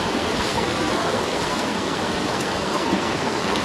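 Steady rush of a small, rocky mountain creek running over stones.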